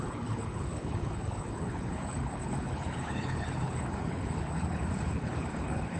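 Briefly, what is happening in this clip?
Tram running through an underground stop: a steady rumble of wheels on rails.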